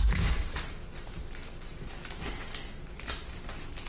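Two quick knocks right at the start, then faint, scattered rustling and tapping of a thick wad of folded, cut paper being handled.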